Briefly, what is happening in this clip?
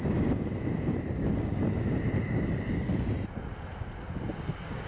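Fighter jet engines.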